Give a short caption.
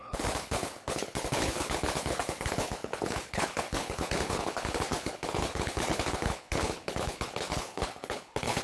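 Fireworks going off.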